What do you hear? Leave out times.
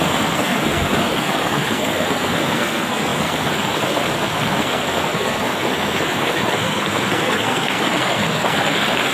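Shallow rocky stream rushing over stones and small cascades: a steady, even rush of water.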